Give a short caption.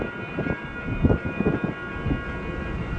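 Freight train cars rolling past.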